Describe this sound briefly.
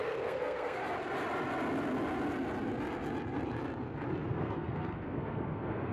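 F-22 Raptor jet fighter flying past.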